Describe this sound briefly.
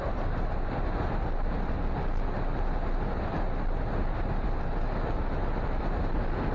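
Loud, steady rush of airflow buffeting the microphone of a hang glider in flight, with no engine note or other distinct sound in it.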